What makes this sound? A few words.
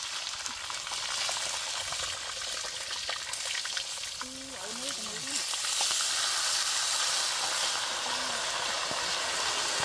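frying food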